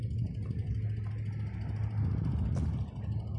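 A motor running with a steady low hum, with one sharp click about two and a half seconds in.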